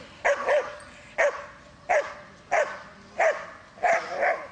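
Shepherd dog on a leash barking repeatedly, about eight loud barks in ones and pairs, at a helper in a bite sleeve and protective trousers threatening it with a stick: guard-work barking at the decoy.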